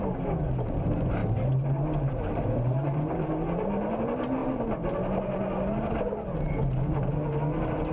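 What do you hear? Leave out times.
Ford Ka 1400 rally car's engine heard from inside the cabin at full speed on a gravel stage.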